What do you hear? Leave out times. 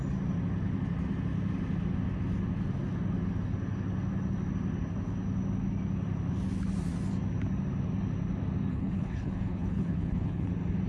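Towboat's diesel engines running under load while pushing a string of barges: a steady low drone that holds evenly throughout.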